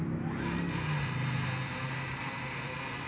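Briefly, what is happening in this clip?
Battery-powered DC electric hydraulic pump motor of a Genie TZ-34/20 boom lift running with a steady whine while the boom lowers the basket.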